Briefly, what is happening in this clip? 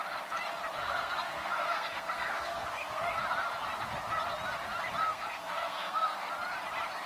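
A large flock of snow geese calling all at once.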